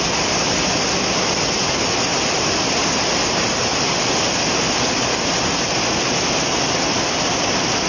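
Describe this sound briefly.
Steady rain falling on a garden, an even hiss with no let-up.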